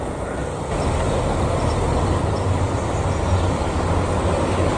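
Low, steady vehicle rumble that grows louder about a second in and holds.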